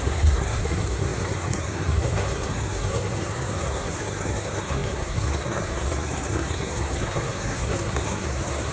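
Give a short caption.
Pork trotters braising in a thick sauce in a pot, simmering with a steady bubbling hiss and a low rumble underneath.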